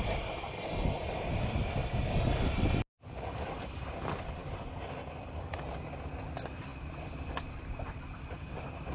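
Strong wind buffeting the microphone in a low, gusty rumble. About two and a half seconds in it cuts off abruptly, and steadier wind noise follows with a few light clinks of a fork stirring noodles in an aluminium saucepan.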